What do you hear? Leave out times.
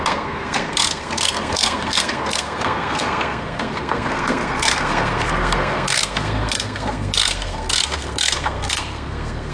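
Hand ratchet wrench clicking in quick runs with short pauses, tightening the nut on the upper ball joint of the front suspension.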